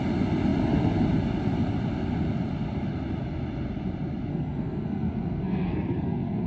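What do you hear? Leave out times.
Boeing 727 freighter's three Pratt & Whitney JT8D turbofans at takeoff power as it runs down the runway and climbs away. It makes a loud, steady jet roar with a whine that drops in pitch as the plane passes.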